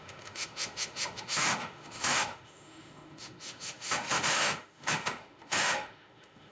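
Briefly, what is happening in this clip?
Cordless drill working into the wood of a tabletop from below.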